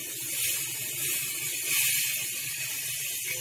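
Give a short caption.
Garlic-buttered brown bread sizzling on a hot griddle pan.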